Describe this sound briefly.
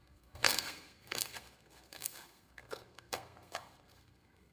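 Glossy slime squeezed and stretched by hand, giving sticky clicks and pops as trapped air bursts.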